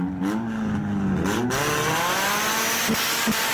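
Car engine revved hard in short blips, its pitch rising and falling several times, then a long climbing rev with two sharp pops near the end as a car accelerates past close by.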